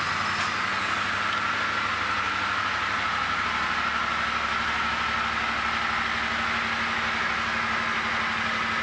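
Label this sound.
motorcycle engine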